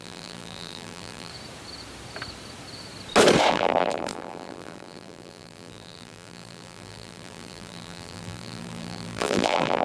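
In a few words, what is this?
pistol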